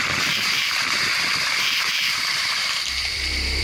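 Night-time nature ambience: a steady high chirring of night creatures that swells a few times. About three seconds in, a deep, steady low drone joins it.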